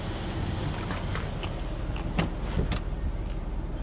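Steady low rumble of a 2010 Jeep Wrangler's 3.8-litre V6 idling, heard from inside the cabin, with a few light knocks from the handheld camera near the middle.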